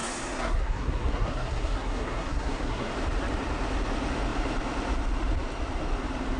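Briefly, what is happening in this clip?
Diesel engine of an 8x8 Tatra trial truck running fairly evenly as the truck crawls over rough ground, with a few short hisses.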